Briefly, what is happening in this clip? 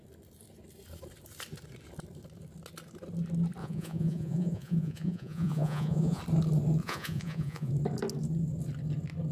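Paper wrapper of a soap bar being torn and peeled open by hand, with repeated crinkling and rustling.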